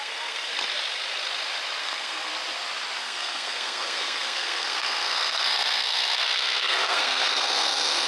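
A small river's water rushing steadily, growing louder for a few seconds past the middle.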